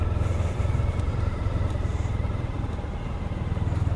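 Motorcycle engine running steadily at low revs with an even low rumble.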